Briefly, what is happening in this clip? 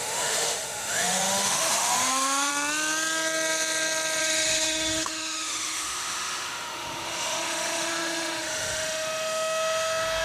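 Radio-controlled model gyrocopter's motor and propeller droning in flight with a steady pitched tone.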